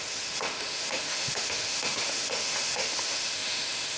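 Potato masher knocking against a stainless-steel pot while boiled potatoes are mashed into purée: a string of sharp, irregular clicks, about three a second, that stop about three seconds in. A steady hiss of food sizzling on the stove runs underneath.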